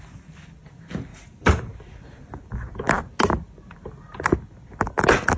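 Scattered handling noises: short light knocks and rustles, about a dozen, with a loudest cluster about five seconds in, from cloth and the phone being handled.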